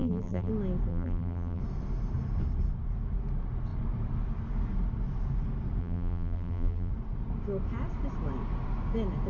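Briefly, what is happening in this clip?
Road and engine noise heard inside a moving car.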